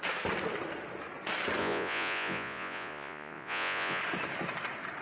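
Loud bangs from a street clash between police and militants: four sharp reports, about half a second, just under one and a half, about two, and three and a half seconds in, each followed by a long fading echo.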